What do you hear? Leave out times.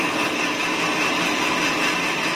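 Band sawmill running steadily, its blade sawing lengthwise through a teak log as the carriage feeds it past. The sound holds the same level throughout.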